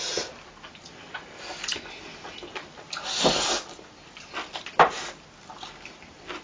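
Close-up eating sounds of chow mein noodles being slurped, with a short slurp at the start and a longer one about three seconds in, and a sharp click about five seconds in.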